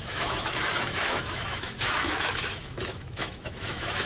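Tissue paper in a shoe box rustling and crinkling in uneven bursts as it is pulled open by hand, the loudest rustle about one and a half seconds in.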